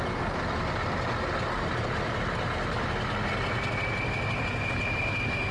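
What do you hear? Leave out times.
Classic Scania 141 trucks with V8 diesel engines driving past close by one after another, their engines loud with a deep low rumble.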